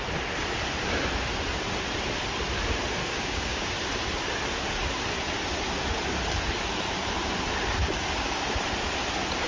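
Steady rushing of a creek flowing over rocks, with a low rumble underneath.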